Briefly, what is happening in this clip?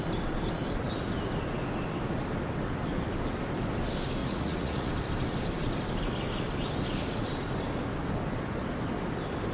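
Nature ambience.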